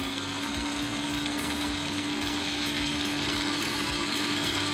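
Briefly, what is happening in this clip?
Ryobi RSH3045U 3000 W electric milling-drum garden shredder starting up.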